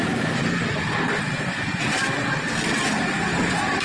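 Busy street ambience: steady traffic noise mixed with the hiss of samosas frying in a wok of hot oil, with a few sharp clicks.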